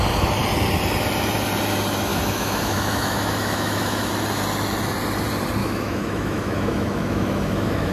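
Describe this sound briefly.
Fiatallis FA 200 crawler tractor's diesel engine running steadily under load while it pulls a disc harrow, heard from the operator's cab.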